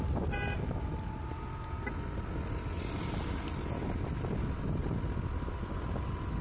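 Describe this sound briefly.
Steady low rumble of a moving road vehicle.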